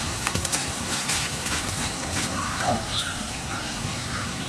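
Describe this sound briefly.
A Warmblood-Thoroughbred gelding's hooves clip-clopping on a dirt arena at a trot.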